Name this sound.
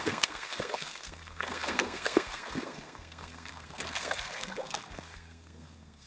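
fish splashing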